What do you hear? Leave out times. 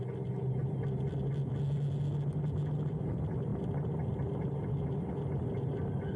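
Huck Cycles Stinger electric motorbike being ridden: a steady hum from its hub motor over wind and tyre noise, with faint light clicking from a loose camera mount.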